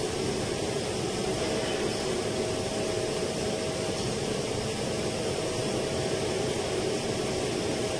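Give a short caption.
Air-conditioning indoor unit running steadily: an even rush of air with a faint steady tone in it.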